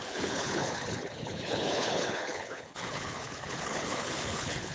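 Small waves lapping against a rocky lake shore, with wind on the microphone: a steady, shifting rush that drops briefly just before the three-second mark.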